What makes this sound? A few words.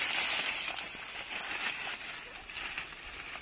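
dry leaves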